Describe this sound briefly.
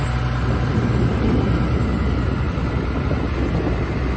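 A New Holland tractor and the potato harvester it pulls running in the field. The first part is a mixed machinery rattle with a few sharp clicks.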